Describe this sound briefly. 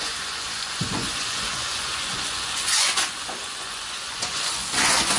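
Salmon heads, onion, garlic and ginger sizzling in a stainless steel pot with a steady hiss.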